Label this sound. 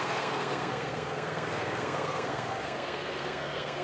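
vehicle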